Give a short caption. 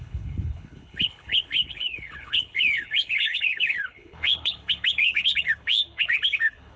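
Red-whiskered bulbul singing: short phrases of quick, falling whistled notes repeated over and over with brief pauses between them.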